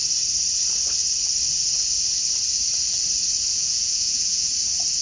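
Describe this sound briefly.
Steady high-pitched chorus of insects.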